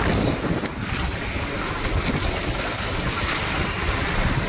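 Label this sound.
wind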